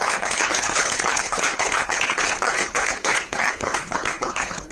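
Audience applauding, a dense round of clapping that dies away near the end.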